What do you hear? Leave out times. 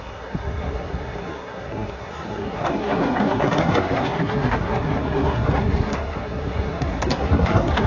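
Volvo EC380EL excavator's diesel engine running.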